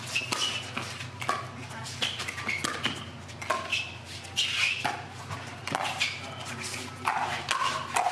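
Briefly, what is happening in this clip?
Pickleball paddles hitting a hard plastic ball in a long rally: many sharp pops, going back and forth over the net.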